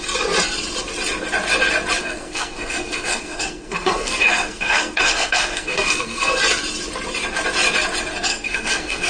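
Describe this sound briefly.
A spoon stirring a flour-and-oil roux, scraping round the bottom of a stainless steel pot in a steady run of strokes, with a few sharper knocks against the pot. The roux is cooking and browning.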